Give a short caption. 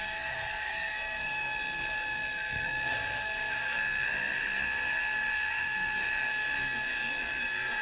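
Electric lift's motor and hydraulic pump whining steadily as it holds and raises a heavy load.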